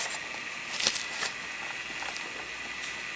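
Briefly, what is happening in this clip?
Camcorder handling noise: irregular light clicks and rustles as the camera is swung about, over a steady faint high-pitched hum.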